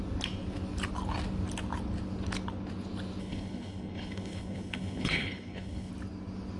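Eating at the table: a metal fork clicks against a ceramic plate, sharpest about half a second in and again about five seconds in, between smaller clicks and crunchy chewing. A steady low hum runs underneath.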